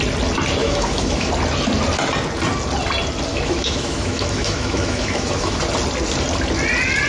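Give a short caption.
Stew simmering and bubbling in a large aluminium stockpot on a burner: a steady watery hiss.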